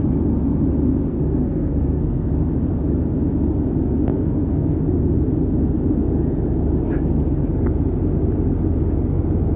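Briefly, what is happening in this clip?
A distant engine droning with a steady chord of low tones over a rumble, slowly fading away.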